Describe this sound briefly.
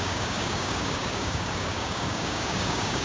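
Small sea waves breaking and washing over a rocky shore, a continuous rushing surf that swells and eases as the waves come in. A low steady hum runs underneath.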